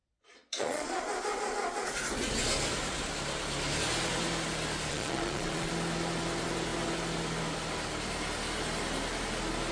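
Ford 8N tractor's four-cylinder flathead engine starting up, catching almost at once about a second in, then running steadily with its freshly adjusted valves and new muffler. Near the end the pitch rises slightly as the tractor pulls away.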